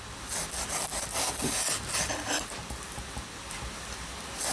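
Kitchen knife sawing through a block of seared bonito that is still partly frozen, in several uneven back-and-forth slicing strokes. The knife is not a sashimi knife, so it saws instead of gliding through cleanly.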